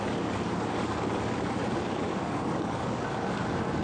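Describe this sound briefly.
Motorcycle engine running steadily at cruising speed through curves, with wind noise rushing over the microphone.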